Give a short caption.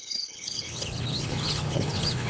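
Outdoor nature ambience.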